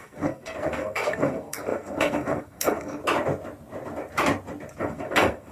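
Whirlpool FSCR90425 front-loading washing machine tumbling wet laundry during a cotton wash: water sloshing and splashing in the drum with irregular soft thumps as the clothes drop, stopping abruptly at the end as the drum pauses.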